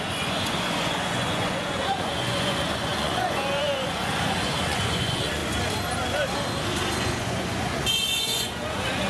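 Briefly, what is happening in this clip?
Busy bus-station traffic: engines running and people's voices in the background.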